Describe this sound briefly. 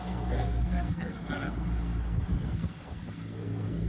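Boat's outboard motor running steadily at trolling speed, with indistinct voices over it.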